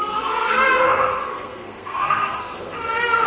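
A small child babbling and calling out in a high voice, in several short phrases.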